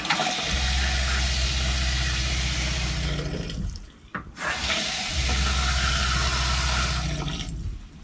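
Kitchen faucet running water into a stainless steel sink, turned off briefly about halfway through and then on again. Under each run a low steady hum starts shortly after the water: the trailer's water pump running to keep up pressure.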